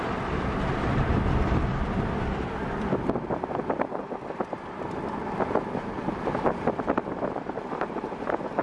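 A vehicle driving, with wind buffeting the microphone. From about three seconds in, rapid irregular clatter and knocks sound over the low rumble, typical of a rough road.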